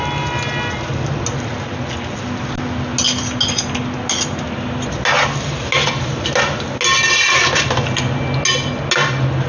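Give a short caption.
Onions and potatoes frying steadily in oil in an aluminium pot, with an occasional clink.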